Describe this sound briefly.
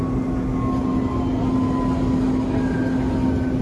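Inside a moving Dubai Metro train: the steady hum and rumble of the train running, with faint motor whines slowly falling in pitch as it slows for a station.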